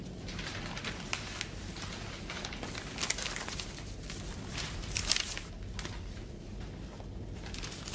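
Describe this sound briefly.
A sheet of paper rustling and crinkling in short, irregular bursts as it is handled, over a low steady hum.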